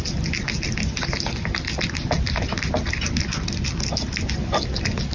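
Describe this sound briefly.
A Korat cat eating dried bonito flakes from a small ceramic saucer: faint, steady chewing and licking with many soft clicks and a handful of sharper clicks scattered through.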